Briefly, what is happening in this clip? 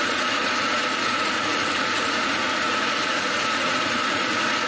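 Metal lathe running steadily, an insert tool taking a cut on a spinning round bar.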